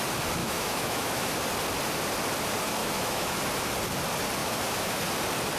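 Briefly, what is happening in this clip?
Waterfall pouring over a rock ledge, heard from right at its lip as a loud, steady rush of falling and churning water.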